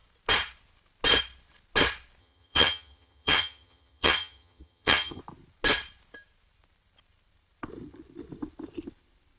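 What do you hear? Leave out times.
Hammer striking a chisel into stone.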